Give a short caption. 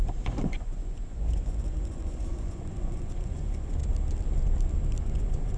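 Opel Kadett E Caravan driving slowly over snow, heard from inside the cabin: a steady low rumble of engine and tyres, with occasional knocks as the car jolts along.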